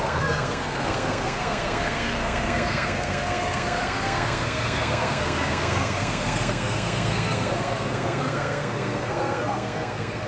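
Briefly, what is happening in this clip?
Karosa B961 articulated city bus's diesel engine running as the bus pulls away and drives off, its low engine note strongest mid-way.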